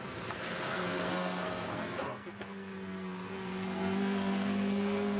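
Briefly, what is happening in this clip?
Classic rally cars driven hard on a gravel stage, one after another, each engine held at high revs with a steady pitch.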